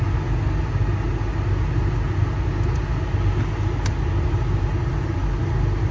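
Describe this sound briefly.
Steady low rumble of a car engine idling, heard inside the cabin, with a few faint clicks.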